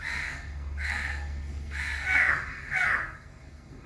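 A crow cawing repeatedly, about one caw a second, each call falling in pitch, the loudest a little past two seconds in.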